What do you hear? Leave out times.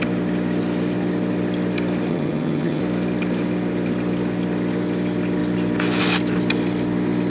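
Aquarium pump's steady hum of several even tones.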